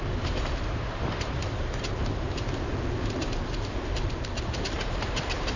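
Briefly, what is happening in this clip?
Wind buffeting the microphone of a bicycle-mounted camera while riding, a steady low rumble, with frequent small clicks and rattles from the bike and mount over the road surface.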